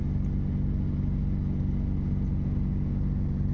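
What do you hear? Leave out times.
Car engine idling steadily, a low even hum heard from inside the car's cabin.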